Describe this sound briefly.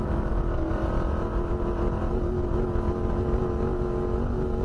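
Off-road desert race car's engine heard from inside the cockpit at speed, over a heavy low rumble. The engine note climbs and falls back in pitch several times.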